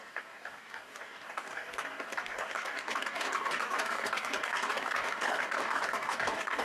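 Crowd applauding: a few scattered claps at first, building over about two seconds into dense, steady clapping.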